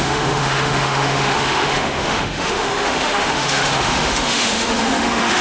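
Robinson helicopter's engine and main rotor running loud and steady as it tries to lift off. About three and a half seconds in, as the helicopter tips over onto its side in a crash, the steady tone breaks up into rough, uneven noise.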